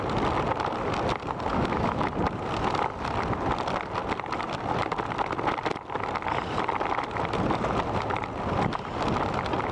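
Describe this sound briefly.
Wind rushing over the microphone of a moving bicycle, steady throughout, with irregular bumps and rattles from the ride along the path.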